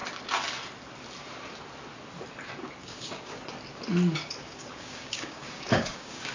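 Close-up wet mouth sounds of people eating spaghetti: soft chewing, slurping and lip smacks. A short voiced 'mm' comes about three and a half seconds in, and a single sharp click about five and a half seconds in.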